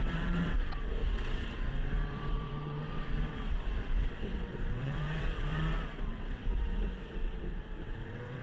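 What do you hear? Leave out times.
1971 Ski-Doo TNT 640 snowmobile's two-stroke twin engine running under way, its pitch rising and falling again and again as the throttle is opened and eased, over a steady low rumble.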